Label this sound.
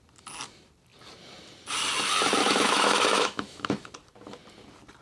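drill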